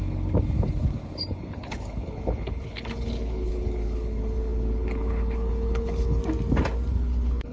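Mini excavator running under hydraulic load as its bucket digs and scrapes into soil. A steady engine hum and whine, the whine stepping up in pitch about two and a half seconds in, with a few sharp knocks of the steel bucket on dirt and stones.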